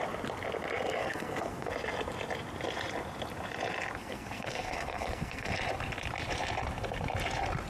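Close rustling, crunching and scraping with many small irregular clicks: handling noise as a plastic toy figure is moved over mossy stone, close to the microphone.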